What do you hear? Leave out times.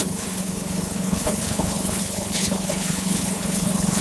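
Burger patties sizzling on a grill grate over a live wood and charcoal fire, with a few sharp clicks of a metal spatula on the grate. A lawn mower engine runs steadily through it.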